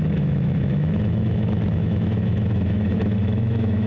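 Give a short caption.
Hexacopter's six brushless motors and 10-inch propellers buzzing in flight.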